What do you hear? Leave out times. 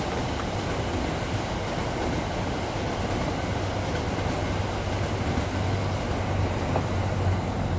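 An EF81 electric locomotive and its train of E26-series sleeper coaches passing at speed.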